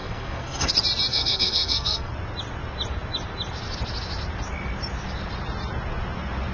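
Finches calling: a rapid buzzy trill starts about a second in and lasts about a second and a half. Several short chirps and another brief trill follow.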